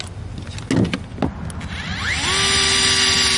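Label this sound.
electric screwdriver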